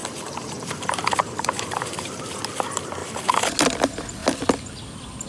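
Thin clear plastic bottle crinkling and clicking as it is handled close up, with a few louder sharp clicks about four seconds in.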